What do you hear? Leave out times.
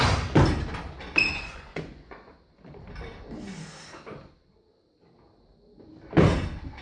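Loaded Olympic barbell with bumper plates during a jerk.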